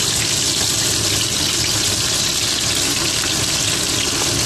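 Pieces of fish sizzling as they shallow-fry in hot oil in a frying pan: a steady, even hiss.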